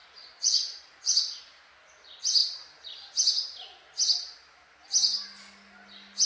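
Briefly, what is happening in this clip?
House sparrow chirping.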